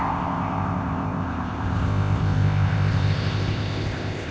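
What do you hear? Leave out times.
Diesel engine of a 2023 GMC Sierra 3500 HD pickup towing a fifth-wheel trailer, running as the rig makes a tight turn and drives past.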